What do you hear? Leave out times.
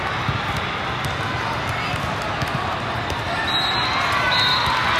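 Steady babble of many voices echoing in a large hall, with volleyballs being hit and bouncing and short high chirps now and then.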